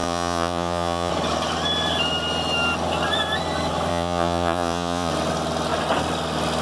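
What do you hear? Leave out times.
Thomas T-173S skid steer loader's engine running steadily while the loader bucket is worked and the machine drives and turns on grass.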